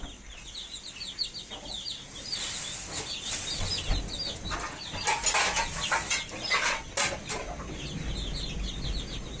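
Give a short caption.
Birds chirping, a dense steady stream of short high chirps.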